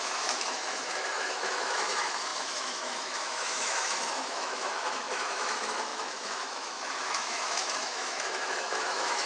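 Lionel 8632 4-4-2 O gauge toy steam locomotive and tender running on tubular three-rail track: a steady whir of the electric motor and gears, with the wheels clicking over the rail joints.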